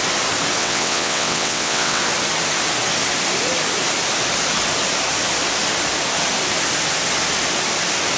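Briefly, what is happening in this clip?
Steady rushing water: an even, unbroken hiss with no distinct splashes or calls.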